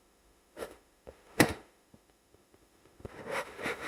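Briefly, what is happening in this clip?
Packing tape on a cardboard box being cut with a kitchen knife.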